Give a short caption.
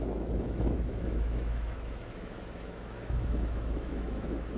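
A minibus engine idling with a low, steady rumble, mixed with wind on the microphone.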